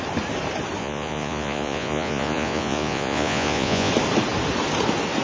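Shallow water splashing and churning as a beach seine net is dragged ashore with small tuna thrashing inside it, a steady wash broken by many small splashes.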